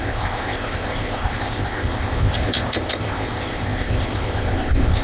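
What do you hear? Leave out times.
Shallow creek water trickling over stones, faint and steady.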